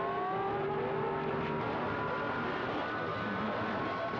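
CB radio receive audio on channel 6: a loud hiss of static with several overlapping whistling tones gliding slowly upward, the heterodynes of other stations' carriers on the channel. A steady lower tone fades out about halfway.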